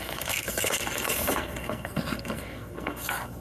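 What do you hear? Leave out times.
Irregular light clicks and taps of small objects being handled and set down on a desk, with a few louder knocks.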